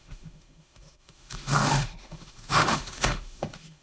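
The black paper sleeve of a sealed trading-card pack being torn open in two rough tearing pulls, the first a little under two seconds in and the second about a second later.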